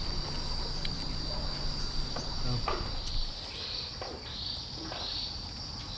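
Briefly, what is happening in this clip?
Insects trilling steadily at a high pitch.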